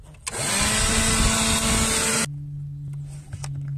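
Handheld electric vacuum or blower clearing debris out of the cabin air filter housing. Its motor spins up with a rising whine and rush of air, runs steadily for about two seconds, then cuts off suddenly. A quieter steady low hum follows.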